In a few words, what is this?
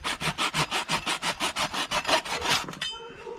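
hand saw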